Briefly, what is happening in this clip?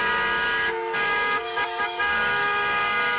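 Many car horns honking together, held on and overlapping at several different pitches with hardly a break.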